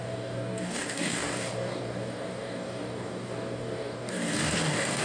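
Industrial sewing machine stitching a seam through knit fabric. Its motor hums steadily, and the stitching runs twice: briefly about half a second in, then again near the end.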